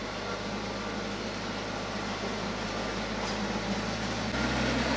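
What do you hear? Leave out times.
TYM T474 compact diesel tractor running steadily under load while it pulls a land plane, with the rasp of loose dirt being dragged and scraped by the plane's steel blades. The engine note jumps to a different pitch several times along the way.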